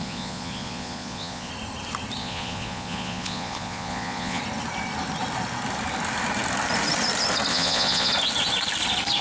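Country-lane outdoor ambience with birdsong: a few short chirps and clicks early on, then a fast descending trill about six and a half to eight and a half seconds in. Over the trill, a rush of passing noise swells and fades as a racing bicycle goes by.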